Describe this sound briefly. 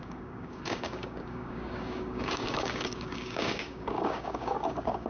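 Plastic packs of fishing jigs crinkling and clicking as they are handled and dropped into a clear plastic tackle box.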